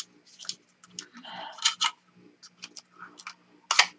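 Handheld craft tab punch being worked on black cardstock: scattered light clicks and a brief paper rustle, with the sharpest click near the end.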